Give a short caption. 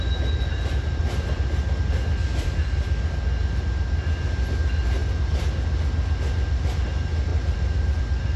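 Amtrak Northeast Regional train hauled by an ACS-64 electric locomotive rolling slowly past. It makes a steady low rumble with scattered wheel clicks and high, thin squealing tones.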